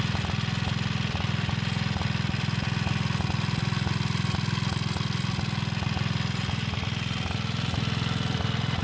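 Villiers Mark 12 stationary engine running steadily on butane gas through a mixer, with a fast, even beat.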